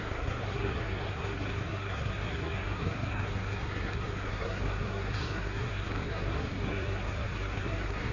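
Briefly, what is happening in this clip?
Mobile crane's engine running steadily at idle, a low, even hum, with faint voices in the background.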